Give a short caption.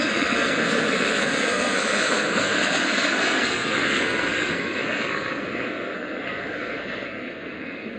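Boeing 737-400 airliner's CFM56 turbofan engines on landing approach, passing low overhead.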